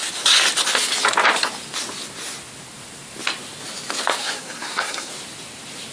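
Paper instruction booklet pages being turned and handled: a rustle of paper around half a second in, then a few short crisp paper snaps.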